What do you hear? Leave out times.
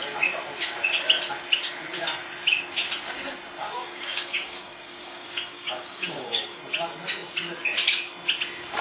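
A cricket's steady high-pitched trill.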